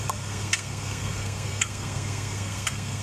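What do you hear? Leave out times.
Wire whisk beating a large pot of raw eggs.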